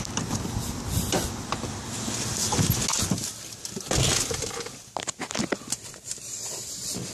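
A car door opened and slammed shut, the slam a loud thump about four seconds in, followed by a few light clicks.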